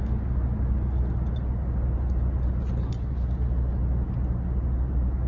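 A steady, low engine hum with a few faint metallic jingles over it.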